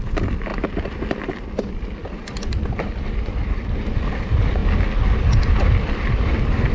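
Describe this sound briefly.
Mountain bike descending a dirt forest trail: wind buffeting the camera microphone and tyres rolling over the ground, with scattered clicks and rattles from the bike over bumps.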